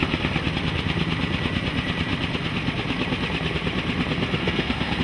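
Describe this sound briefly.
Kaman K-MAX intermeshing twin-rotor helicopter hovering with a slung load, its rotors giving a continuous rapid chop.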